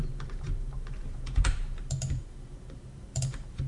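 Irregular clicking of a computer keyboard and mouse, a few clicks a second, each with a soft thud on the desk. The clicking eases off briefly past the middle.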